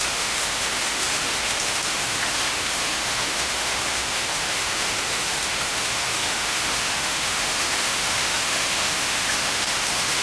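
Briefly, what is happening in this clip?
Steady rain falling on flooded ground and puddles, with scattered light ticks of drops.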